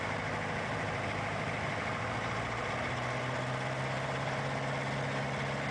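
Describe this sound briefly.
Aeronca 7AC Champion light aircraft in flight, heard from the cockpit: the steady drone of its piston engine and propeller over a rush of airflow.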